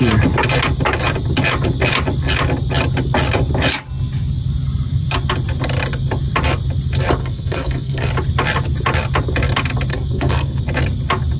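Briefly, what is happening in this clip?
Hand ratchet clicking in short, uneven runs as it is swung back and forth, backing out a lower control arm bolt.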